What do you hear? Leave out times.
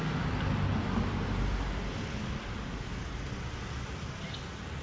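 Road traffic noise.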